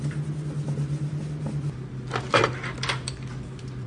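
Items being handled and set down on a wooden desk, with a plastic bag rustling: two bursts of clattering in the second half over a steady low hum.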